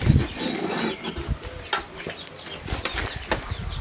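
Kitchen knife slicing raw pig lung on a thick wooden chopping block: irregular soft knocks of the blade meeting the wood, a couple a second.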